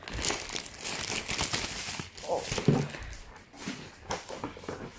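Plastic wrapping crinkling and tearing as a hardback book is pulled out of it, with rustles and light handling knocks.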